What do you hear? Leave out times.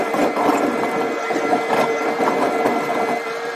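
Rail-mounted sleeper-laying excavator working: a steady machine hum and whine under rough scraping and rattling.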